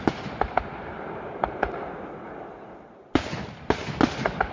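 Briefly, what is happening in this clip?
Aerial firework shells bursting.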